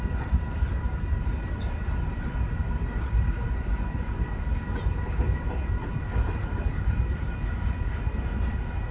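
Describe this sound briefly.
Freight train cars of an intermodal rolling past: a steady low rumble with scattered short, sharp clicks and squeaks from the wheels. A faint steady whine runs underneath.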